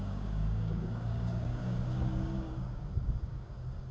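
A low engine rumble with a few steady low tones, swelling through the middle and easing off near the end.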